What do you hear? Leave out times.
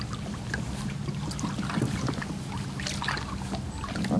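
A boat motor running steadily at low speed, a low even hum, with a few light knocks and splashes over the lapping of the water.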